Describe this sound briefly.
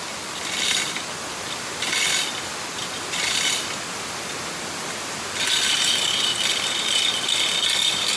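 Hand tools working wood: repeated strokes and scraping on timber that change in character from segment to segment.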